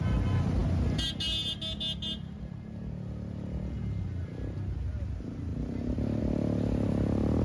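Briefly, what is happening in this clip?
Motor traffic wading through a flooded street: vehicle engines running continuously.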